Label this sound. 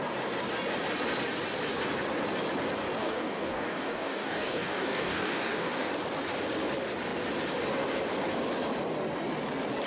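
freight train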